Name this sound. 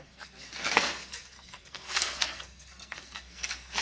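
leaves rustling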